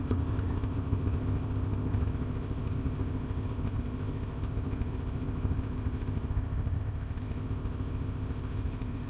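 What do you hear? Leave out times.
Yamaha Raptor 700 quad's single-cylinder four-stroke engine running at steady revs under load as the quad climbs a steep sandy track.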